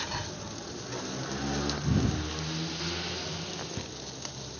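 Potatoes and onions frying in oil in a kadhai, stirred with a metal slotted spatula: a steady sizzle with light scrapes and clicks. A low droning hum comes in after about a second and is loudest about two seconds in.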